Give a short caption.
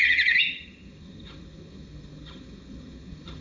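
Orange-headed thrush singing.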